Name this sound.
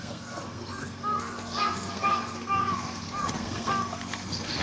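bird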